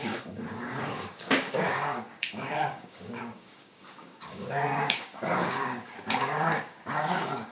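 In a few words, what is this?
dog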